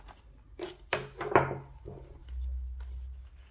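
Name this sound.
plastic clips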